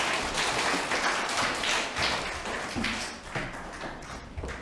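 Audience applauding, dying away about three seconds in, then scattered footsteps and taps of children walking off across the hall floor.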